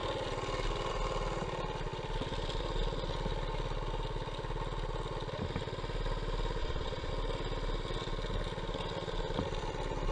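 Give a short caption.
Mini bike's Predator 212cc single-cylinder four-stroke engine running steadily as the bike cruises, with a heavy low rumble underneath.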